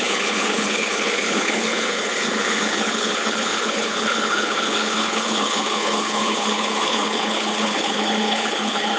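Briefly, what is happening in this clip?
Horizontal metal-cutting band saw running and cutting through square steel tubing under a heavy feed, with a steady motor hum under the blade's cutting noise.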